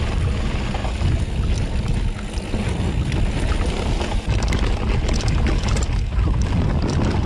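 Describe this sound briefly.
Wind buffeting the helmet-camera microphone over the tyres of a Polygon Siskiu T8 mountain bike rolling fast on a dirt trail, with the bike's frequent clicks and rattles over the bumps.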